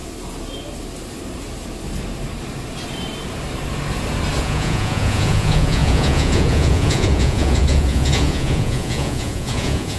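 Low rumble of something heavy passing by, swelling over several seconds to its loudest a little past the middle and easing off near the end, with a run of quick clicks and rattles at its loudest.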